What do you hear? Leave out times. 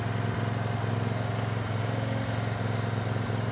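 Engine of a Jo Beau B37-110 remote-control tracked stump grinder running steadily as the machine drives off on its tracks.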